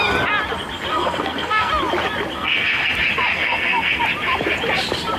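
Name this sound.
gull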